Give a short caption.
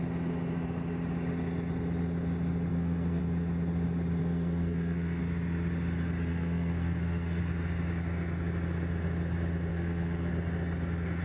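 Steady cabin drone of a Dash 8 Q400's turboprop engines and propellers in cruise, a loud, unchanging low hum heard from inside the passenger cabin.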